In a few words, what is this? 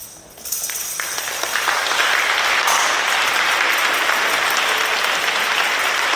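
audience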